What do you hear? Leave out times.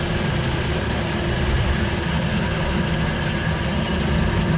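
Tractor engine running steadily while a tractor-drawn rock picker's chain conveyor works through lumpy soil and stones, a continuous mechanical din with a few steady tones in it.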